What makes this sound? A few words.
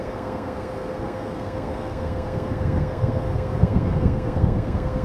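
wind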